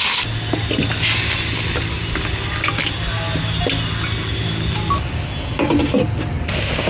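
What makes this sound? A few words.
wok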